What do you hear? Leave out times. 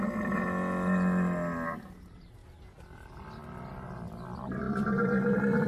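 Camel calling in two long, deep, drawn-out calls.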